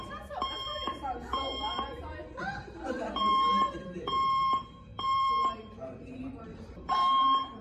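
School fire alarm horn sounding the evacuation signal: loud, high beeps of about half a second each, in groups of about three with short pauses between groups, set off when a student allegedly pulled the fire alarm.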